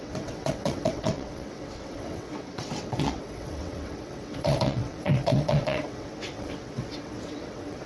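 Light taps of a metal spoon and plastic as cornstarch is knocked out of an upturned plastic tub into a plastic bowl: a few scattered taps, then a quick run of louder knocks about four and a half seconds in.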